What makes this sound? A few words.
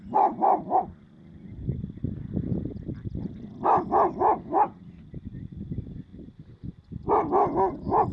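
dog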